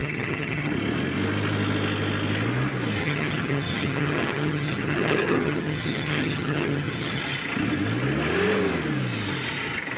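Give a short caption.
Mitsubishi 4D56T four-cylinder turbo-diesel idling.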